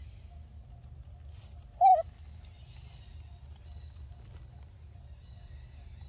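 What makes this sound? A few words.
animal call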